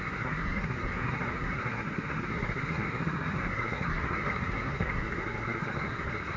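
Kart engines running steadily, an even mechanical hum with no revving.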